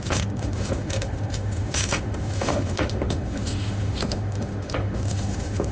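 Pieces of costume jewelry being handled and sorted: chains, beads and metal bits jangling and clinking against each other in irregular clicks, the loudest clatter about one and a half seconds in.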